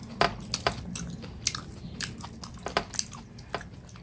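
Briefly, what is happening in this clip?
A person chewing and eating with the fingers, close to the microphone: steady wet chewing broken by many short, sharp mouth clicks and smacks.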